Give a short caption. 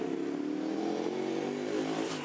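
Motorcycles riding past one after another close by, each engine note climbing as it nears and dropping as it goes past, several times over.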